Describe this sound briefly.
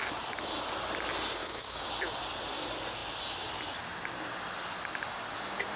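Wetland chorus of frogs and insects: a steady high insect trill runs throughout, with a few short faint chirps.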